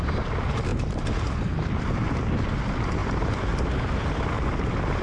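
Wind rushing over the microphone of a mountain bike descending a dirt trail at speed, with steady tyre noise and scattered clicks and rattles from the bike.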